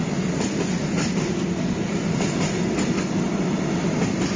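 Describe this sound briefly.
Freight train of silo wagons for bulk powder passing at speed: steady rolling rumble of wheels on rail, broken by frequent clacks as the wheels cross rail joints.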